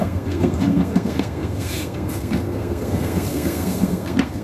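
Plastic manure fork scooping and shaking through wood-shavings bedding, with a few short scrapes and knocks. A steady low mechanical hum runs underneath.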